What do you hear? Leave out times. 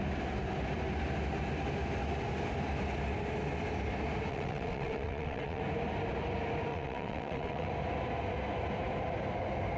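E7 series Shinkansen pulling out of the station: steady rumble of the cars rolling past, with a rising whine from the traction motors as the train accelerates.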